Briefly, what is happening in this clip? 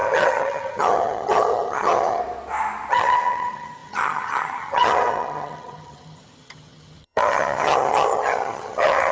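Dogs barking and yipping in rapid, loud volleys, with short lulls between runs.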